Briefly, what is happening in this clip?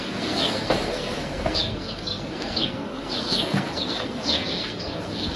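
Small birds chirping, many short high chirps in quick, irregular runs.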